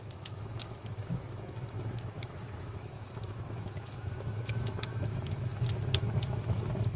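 Fat dripping from a hanging pork shank onto wood embers in a brasero, giving scattered sharp pops and crackles over a steady low rumble of the fire, with a louder burst of hiss near the end.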